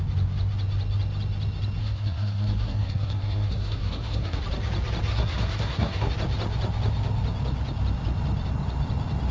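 Wind buffeting the microphone, a steady low rumble, with a rapid, evenly pulsed high chirping running underneath.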